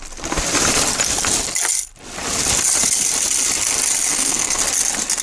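Dry breakfast cereal flakes poured into a bowl, a dense crackly rattle. Two pours: the first stops about one and a half seconds in, and a second, louder pour follows and fades out near the end.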